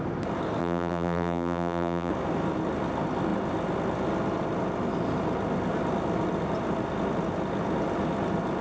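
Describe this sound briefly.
Fire engine's diesel engine running at a steady idle.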